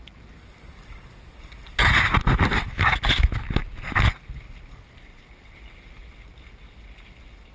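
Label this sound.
boat hull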